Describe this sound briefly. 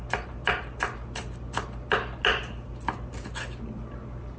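Chef's knife mincing garlic on a wooden cutting board.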